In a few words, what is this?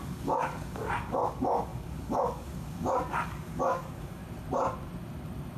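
animal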